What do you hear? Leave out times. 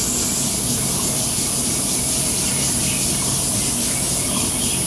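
Steady high-pitched insect drone, with a few short faint chirps now and then.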